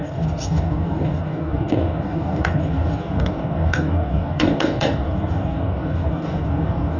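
Plastic yogurt pot knocking against a plastic mixing bowl as the yogurt is emptied out: a few scattered sharp clicks, then three quick taps about two-thirds of the way through, over a steady low hum.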